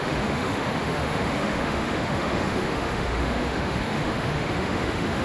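Steady rush of muddy floodwater surging fast along a flooded street.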